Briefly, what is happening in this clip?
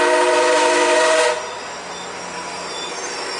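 MARC commuter train's diesel locomotive horn sounding a multi-note chord.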